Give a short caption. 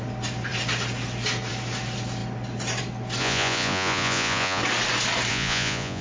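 A spoon spreading icing over rolls on a parchment-lined baking sheet.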